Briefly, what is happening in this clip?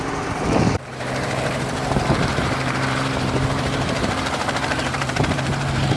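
Steady low drone of a boat's engine, holding one pitch, with wind on the microphone.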